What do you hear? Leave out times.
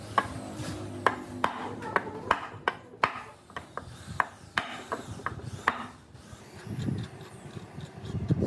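Metal clinks, taps and scraping as a cast-iron engine flywheel and its hub collar are worked onto the crankshaft and the flywheel nut is tightened with a pipe wrench.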